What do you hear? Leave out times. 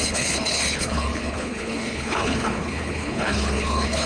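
JCB JS205 tracked excavator's diesel engine running steadily while the machine works, with metallic squeaks and clanks from its steel tracks and bucket and a few sharp knocks.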